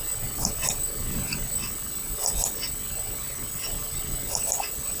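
Computer mouse button clicks in three quick pairs, about two seconds apart, over a faint background hiss.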